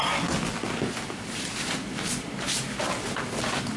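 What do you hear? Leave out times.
Shuffling and scattered knocks of a person moving about on a hard floor.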